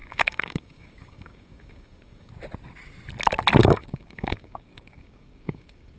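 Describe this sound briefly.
Sea water sloshing and splashing around a camera held at the sea surface, in a few short splashes.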